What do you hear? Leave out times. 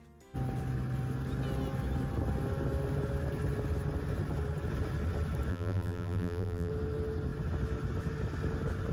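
Snowmobile engine running steadily at cruising speed while towing two sleds.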